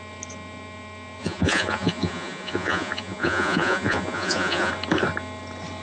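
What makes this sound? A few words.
handling noise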